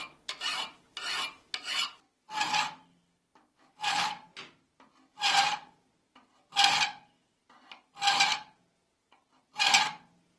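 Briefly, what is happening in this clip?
Hand file rasping on a forged steel shoehorn handle clamped in a vise, filing the octagonal taper smooth.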